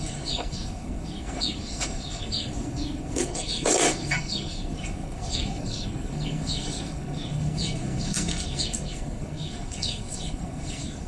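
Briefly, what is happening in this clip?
A spoon clinking against steel cookware.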